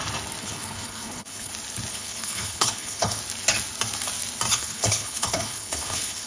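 Chopped vegetables sautéing in hot oil in a stainless steel kadai: a steady sizzle, with scattered clicks and scrapes as a metal spatula stirs them around the pan.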